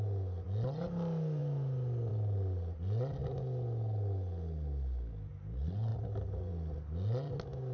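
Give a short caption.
Stationary Mk2 Ford Focus RS, a tuned turbocharged 2.5-litre five-cylinder on a Mongoose Section 59 exhaust, revved again and again. Each rev climbs quickly and falls away, with pops and bangs on the overrun from the flamer exhaust, which is firing flames out of the tailpipe.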